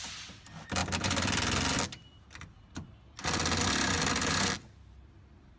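Cordless impact driver hammering the towing mirror's mounting nuts tight. It gives a short, softer run near the start, then two loud rattling bursts of about a second each.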